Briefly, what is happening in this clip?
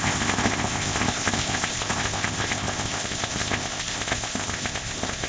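Broth simmering in a clay donabe hot pot on a portable gas burner: a steady bubbling hiss dotted with many small pops.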